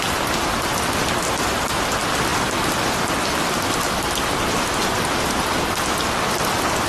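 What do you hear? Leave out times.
Steady rain falling on a surface: an even hiss with scattered sharp drop ticks.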